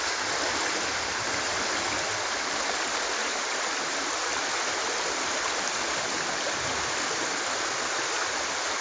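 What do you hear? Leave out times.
River water rushing over rocks, a steady, even hiss that does not let up.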